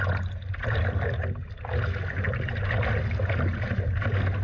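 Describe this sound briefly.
Water splashing and sloshing against a stand-up paddleboard moving through the sea, with wind buffeting the board-mounted microphone as a steady low rumble.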